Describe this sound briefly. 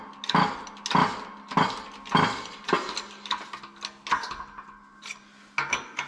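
Metal parts clinking and tapping as a transfer case shaft, bearing and nut are set up in a hydraulic shop press.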